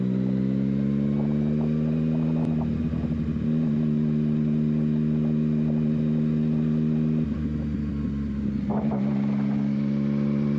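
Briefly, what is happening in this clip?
Yamaha Tracer 900GT's 847 cc inline-three engine through an Akrapovic exhaust, under way on the road.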